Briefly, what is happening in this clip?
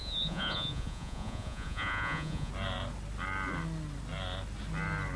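A wildebeest herd calling.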